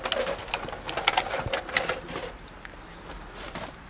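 Dry leaves, ivy stems and twigs crackling and rustling as someone pushes through undergrowth on foot: a quick run of sharp snaps for the first two and a half seconds, then quieter.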